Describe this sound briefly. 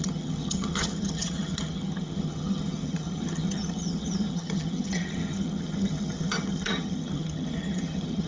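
Scattered light metallic clicks and clinks as a Honda Magna 750 carburetor bank and small hand tools are handled on a wooden workbench.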